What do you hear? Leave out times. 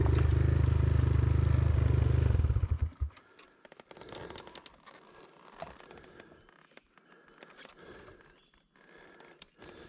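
Hengjian CB250's four-stroke, two-valve dirt bike engine running at low revs on a steep descent, with a few rises and falls in revs and brief throttle-offs.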